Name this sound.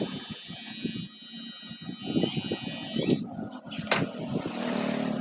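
hair clipper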